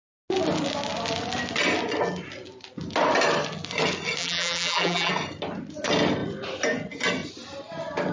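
Metal spatula scraping and clanking against a flat tawa griddle as a toasted sandwich is turned and pressed, with several sharp knocks of metal on metal.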